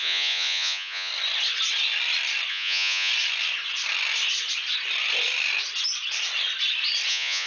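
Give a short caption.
A pair of Quaker (monk) parakeets calling nonstop: a dense, unbroken run of high-pitched squawks and chatter.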